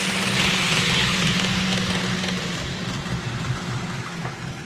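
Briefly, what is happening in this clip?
Greenmax N gauge Kintetsu 3220 series model train running past close by.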